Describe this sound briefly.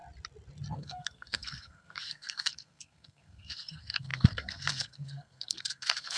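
Bubble wrap and thin clear plastic crinkling and rustling as they are handled and folded around small packets, coming and going in uneven bouts.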